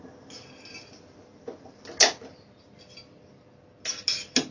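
Metal wire skimmer knocking and clinking against an aluminium cooking pot as boiled chicken gizzards and livers are scooped out of the broth. One sharp knock comes about halfway through, then a quick run of three or four clinks near the end.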